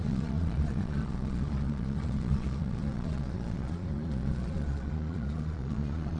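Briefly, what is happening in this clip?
Steady low rumble of a bus's engine and road noise heard from inside the cabin, with a faint whine that rises and falls as it drives along.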